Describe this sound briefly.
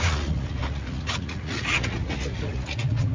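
Tram interior noise: a low electrical hum that comes and goes, over scattered clicks and rubbing knocks.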